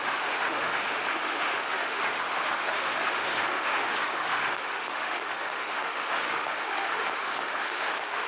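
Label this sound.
applause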